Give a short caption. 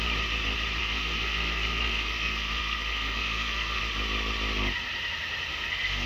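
Motorcycle riding in city traffic: steady engine and road noise with a deep low rumble.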